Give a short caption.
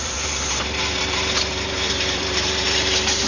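Rotary premade-pouch paste filling and sealing machine running: a steady mechanical hum with a constant low tone, and a few short, louder hiss-like bursts from its pneumatic cylinders. The sound breaks off abruptly a few times.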